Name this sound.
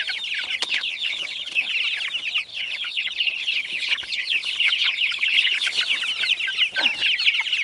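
chick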